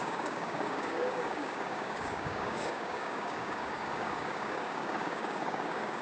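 Steady rushing background noise, with a few faint clicks near the start and about two and a half seconds in.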